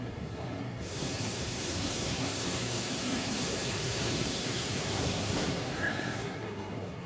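Factory machinery in a melamine board lamination plant running with a steady low rumble, joined by a loud hiss that starts about a second in and cuts off about a second before the end.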